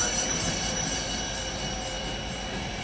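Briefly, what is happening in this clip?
ÖBB passenger coaches of a Eurocity train rolling past on the adjacent track as it pulls in to stop, with a continuous rumble under a steady high-pitched squeal from the brakes and wheels. A couple of light clacks as wheels cross rail joints.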